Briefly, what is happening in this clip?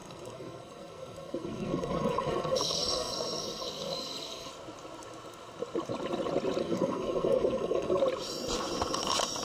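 Scuba diver breathing through a regulator underwater: a high hissing inhale alternating with a gurgling rush of exhaled bubbles, about four breaths over the stretch.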